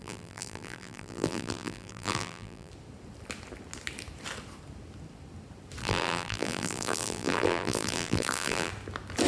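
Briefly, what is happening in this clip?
Fluffy slime being stretched and kneaded by hand.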